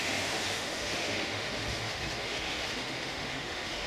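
Steady distant engine drone, a faint low hum over an even outdoor rush, with no sudden sounds.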